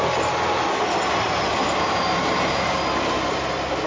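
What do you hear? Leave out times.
JR KiHa 120 diesel railcar passing overhead on a viaduct.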